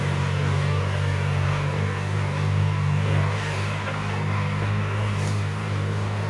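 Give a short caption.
A motor running steadily nearby: an even, low hum that holds throughout, over a light background hiss.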